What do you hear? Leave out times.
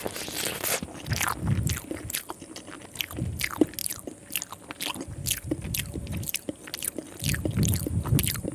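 Close-miked eating of soft rice noodles soaked in sweet coconut milk.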